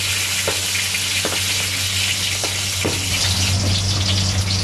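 Smoked milkfish (tinapang bangus) frying in hot oil in a stainless steel pan: a steady sizzle with a few sharp pops, over a steady low hum.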